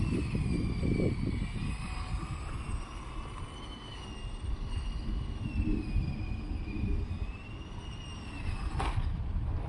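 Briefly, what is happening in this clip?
Brushed RC380 electric motor of a 1:18 scale 4WD RC buggy whining, its pitch rising and falling as the throttle is worked.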